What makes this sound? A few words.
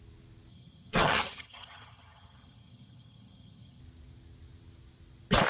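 pistol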